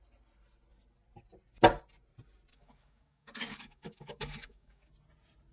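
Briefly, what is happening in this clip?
Ring magnets and a wooden board handled on a wooden bench.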